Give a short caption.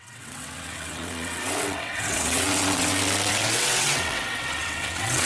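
Monster truck engines, supercharged V8s, revving hard and loud, the pitch rising and falling as the trucks accelerate and jump.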